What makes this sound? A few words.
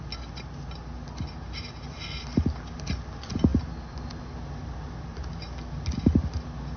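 knocks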